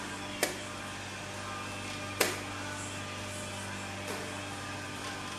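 Blitz chess being played: wooden chess pieces knocked down on a wooden board and the chess clock's button pressed, four sharp knocks about a second and a half to two seconds apart, the third faint. A steady low hum sits underneath.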